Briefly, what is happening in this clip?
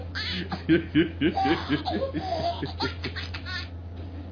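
A man and a baby laughing hard together in runs of rapid, repeated ha-ha pulses.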